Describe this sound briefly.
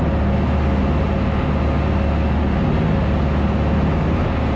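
Small shuttle boat's engines droning steadily at cruising speed, with the wake churning and rushing past the stern.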